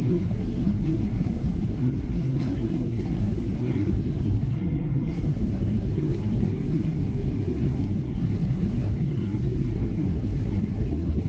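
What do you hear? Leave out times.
Steady low rumble of jet engine and airflow noise inside an airliner's passenger cabin in flight.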